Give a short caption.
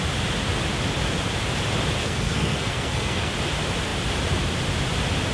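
Tall waterfall plunging into a rocky pool: a steady, unbroken rush of falling water with a deep low rumble underneath.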